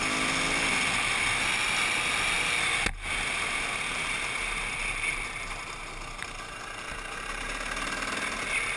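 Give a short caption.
Dirt bike engine running under way on a trail, its revs climbing several times as the rider accelerates.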